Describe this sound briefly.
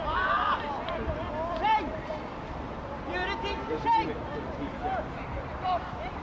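Scattered shouts and calls from several voices across a football pitch during play, short and overlapping.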